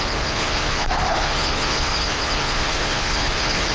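Night ambience at a waterhole through an outdoor microphone: a steady hiss with faint runs of short, high-pitched chirps, and a single sharp click about a second in.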